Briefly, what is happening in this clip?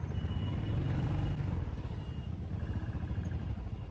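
Motorcycle engine running under way, with wind rushing over the microphone.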